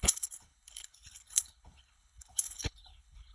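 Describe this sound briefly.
Plant stalks snapping and crackling as a bundle is gathered and twisted by hand.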